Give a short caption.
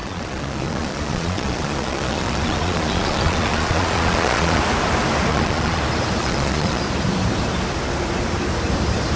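Outdoor ambience: a steady, faint wash of noise with a low rumble.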